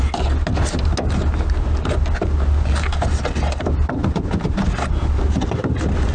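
Plastic rear interior trim of a Honda Civic coupe being pried and pulled loose by hand: irregular scrapes and clicks as the piece's clips release, over a steady low rumble that drops out for a moment a few times.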